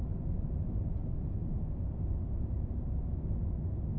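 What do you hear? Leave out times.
Inside the cab of a DAF XF 510 truck at road speed: the PACCAR MX-13 straight-six diesel runs with a steady low drone, mixed with tyre and road noise.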